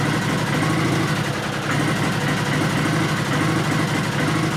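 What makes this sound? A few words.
motorcycle engine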